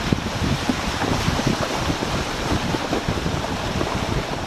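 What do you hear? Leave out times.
Wind buffeting the microphone over engine and tyre noise from a vehicle driving along a dirt trail.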